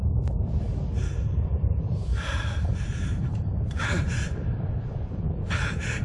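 A man gasping and panting in agony: a fainter breath and then three loud, harsh gasps roughly a second and a half apart, over a steady low rumble.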